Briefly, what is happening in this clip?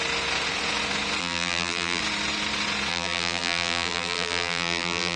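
Band sawmill running steadily, its blade cutting lengthwise through a large trembesi (rain tree) log, with the machine's drive humming underneath.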